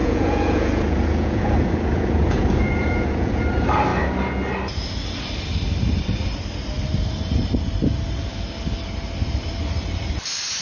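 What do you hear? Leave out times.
Air carbon arc gouging on steel: a loud, steady hiss of the compressed-air jet and arc blowing out molten metal, gouging out a crack and old weld on the excavator tilt bracket.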